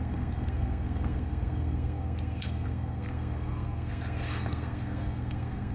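Light clicks and scratches of metal tweezers handled over a laptop mainboard, with one sharper click about halfway through and a short scratchy rustle a little later as they are laid down on the mat. A steady low hum runs underneath.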